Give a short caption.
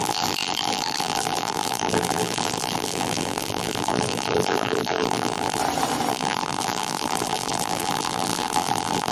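A tortilla sizzling steadily in butter in a hot stainless steel frying pan.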